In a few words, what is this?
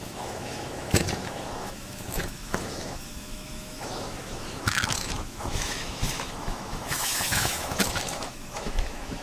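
vacuum cleaner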